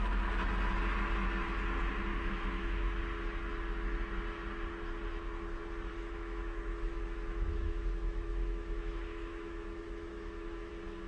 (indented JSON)
{
  "title": "Post Box, Malton, UK - inside the telephone box ...",
  "date": "2020-01-01 11:15:00",
  "description": "inside the telephone box ... the kiosk is now defunct ... bought for a £1 ... houses a defibrillator ... that produces the constant low level electrical hum ... and a container for newspapers ... recorded with Olympus LS 14 integral mics ... passing traffic etc ...",
  "latitude": "54.12",
  "longitude": "-0.54",
  "altitude": "77",
  "timezone": "Europe/London"
}